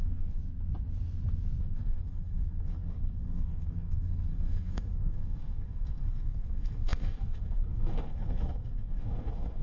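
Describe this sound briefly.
Kubota tractor's diesel engine running steadily at high revs.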